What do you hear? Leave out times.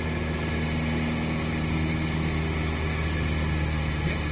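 Cessna 172's piston engine and propeller running steadily, heard inside the cockpit.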